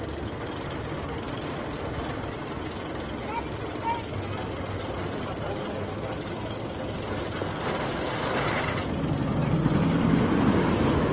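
Steel Vengeance, a hybrid roller coaster with steel track on a wooden structure, heard from the ground: steady outdoor noise and voices while the train crests the lift hill. A louder rumble of a coaster train running along the track builds over the last few seconds.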